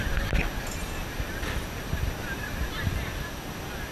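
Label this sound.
camera handling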